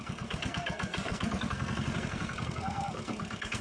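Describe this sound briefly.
A patpat, a two-wheel tractor with a single-cylinder diesel engine built into a small canopied hauler, chugging as it drives over a rough dirt track. The engine's speed and load rise and fall, with a few knocks and rattles from the body.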